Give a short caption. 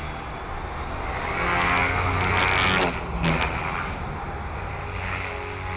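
Align T-rex 550 electric RC helicopter flying aerobatics: the whine of its brushless motor and rotors is heard throughout.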